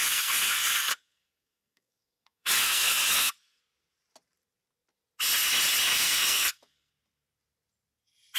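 Compressed air hissing in four short bursts of about a second each, blowing debris out of the injector bores and prechambers of a Mercedes OM617 diesel's cylinder head.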